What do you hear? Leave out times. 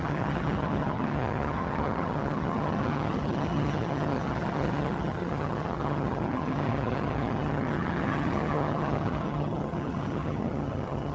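Boeing 737-800's CFM56 jet engines running steadily at taxi power as the airliner rolls along the runway, a continuous loud roar and hiss.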